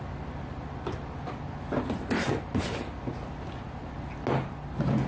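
Handling a plastic tub of protein powder and its scoop over a bowl: two sharp knocks about two seconds in, then a sharper knock about four seconds in as a plastic tub is set down on a stone tabletop, followed by lighter clatter.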